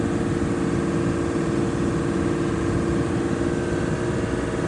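Ford 7.3-litre Power Stroke V8 turbo-diesel held at a steady raised speed of about 2,000 rpm, running evenly at a constant pitch.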